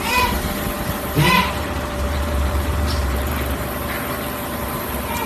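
A low steady hum, swelling a little in the middle, with two brief voice-like sounds about a half and one and a half seconds in.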